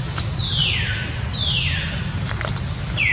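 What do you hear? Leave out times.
A bird calling outdoors.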